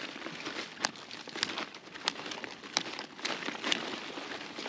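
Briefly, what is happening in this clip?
Brussels sprout leaves being snapped off the stalk by hand, pulled from the side in quick snaps. It makes a fast, irregular run of sharp cracks and crackles with leafy rustling between them.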